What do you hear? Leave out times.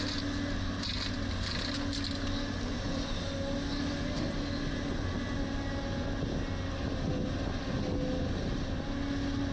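Caterpillar 320D excavator's diesel engine and hydraulics running steadily under load while it loads laterite into a ten-wheel dump truck.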